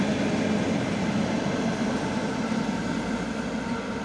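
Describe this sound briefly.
Six-car ER9M electric multiple unit passing at low speed, its traction motors giving a whine that climbs steadily in pitch as the train gathers speed.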